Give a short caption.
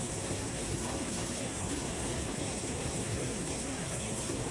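River water spilling over a low concrete weir: a steady, unbroken rush of falling water.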